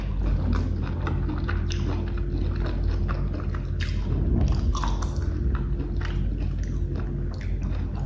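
A person chewing and crunching a mouthful of grilled rice with baby squid, with many small crunches and wet clicks in quick, irregular succession.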